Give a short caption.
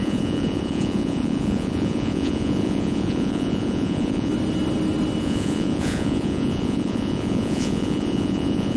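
Airliner cabin noise in flight: a steady low rumble heard from inside the cabin, with a faint high steady whine and a few faint clicks scattered through.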